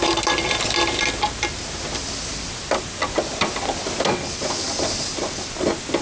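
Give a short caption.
Small clicks and taps from a screwdriver and wire ends being worked into a drive's control terminal block, with light handling rustle. The sound is irregular.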